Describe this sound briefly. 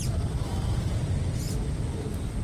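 Scale RC crawler (FMS FJ40 Land Cruiser) driving through tall grass: a faint electric motor and gear whine over a steady low rumble.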